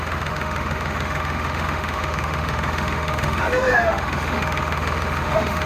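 Tractor engine running steadily as the tractor is driven, an even low drone at constant level.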